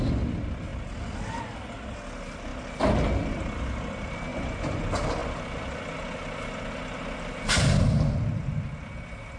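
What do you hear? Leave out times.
Mack McNeilus front-loader garbage truck working a steel dumpster.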